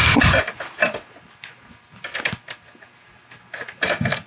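Small metal clicks and taps of screws and a sub belt bar being fitted by hand into a race-seat mount's rails. A brief loud rush of noise cuts off in the first half second.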